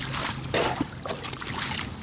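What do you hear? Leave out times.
Water splashing and sloshing in irregular scoops and pours as the water that has flooded a leaking wooden boat is bailed out by hand with a plastic bag.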